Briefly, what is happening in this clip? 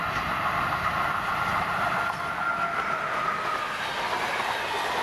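Locomotive-hauled passenger train approaching and passing at speed, its coach wheels clattering rhythmically over the rail joints.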